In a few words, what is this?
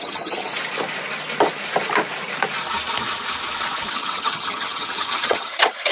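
water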